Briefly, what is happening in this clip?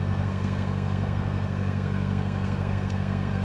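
A steady low mechanical hum with a fast, even flutter, running at a constant level.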